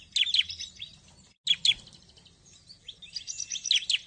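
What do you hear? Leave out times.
Bar-winged prinia (ciblek) singing.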